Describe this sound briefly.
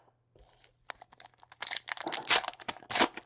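Plastic wrapper of a baseball trading card pack being torn open and crinkled by hand.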